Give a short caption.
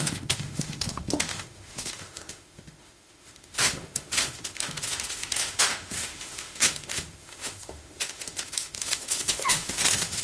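Parson Russell Terrier puppies at play.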